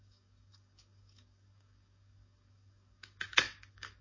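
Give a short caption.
Metal retractable ballpoint pens clicking as their push-button mechanisms are pressed.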